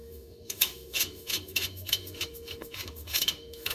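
Handling noise: irregular light clicks and rustles, about nine in all, over a steady faint hum.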